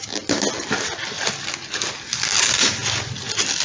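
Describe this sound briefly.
Handling noise from a BCD's nylon fabric and a hose-retainer strap being wrapped around a replacement inflator hose.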